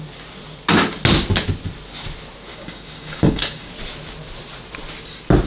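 Small toy basketball bouncing on carpet. There is a cluster of thuds about half a second in, another bounce about three seconds in, and a single sharp thud just before the end.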